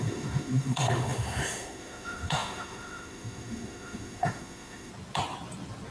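Four faint, sharp clicks a second or two apart over near-silent room tone, the first the loudest.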